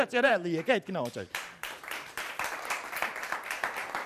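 A man talks quickly for about the first second and a half. Then a studio audience breaks into applause, with many hands clapping.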